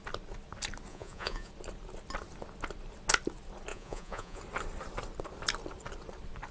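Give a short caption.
Close-miked chewing of Carbo Buldak stir-fried noodles: irregular wet mouth clicks and smacks that keep on without a break.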